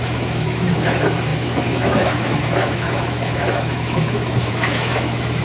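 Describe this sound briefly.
Water running and splashing in an aquaponics fish tank over a steady low hum. Scattered small knocks and splashes come as the tank's wooden lid and water are handled.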